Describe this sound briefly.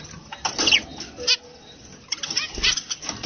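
Zebra finches calling in a cage: a busy stream of short, high call notes and chattering, interspersed with wing flutters and light clicks and knocks as the birds move about the perches and bars.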